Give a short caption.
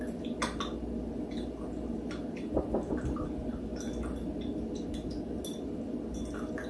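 Paintbrush being rinsed in a glass jar of water: faint swishing and dripping, with scattered small taps against the jar.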